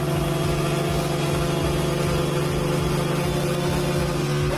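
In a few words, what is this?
motorcycle engine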